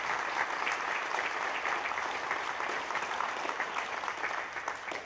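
Crowd applauding, many hands clapping at once in a dense, even patter that dies away near the end.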